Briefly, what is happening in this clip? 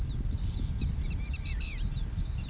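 Birds chirping and chattering, many short calls overlapping one another, over a steady low background noise.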